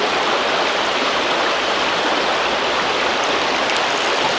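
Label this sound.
river water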